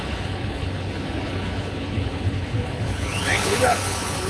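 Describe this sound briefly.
A handheld electric tool running as it chamfers the edge of a glulam timber beam, its whine shifting slightly in pitch under load.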